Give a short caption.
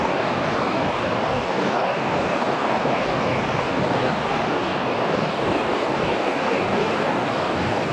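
Fast-flowing river rushing over rocks: a steady wash of water noise.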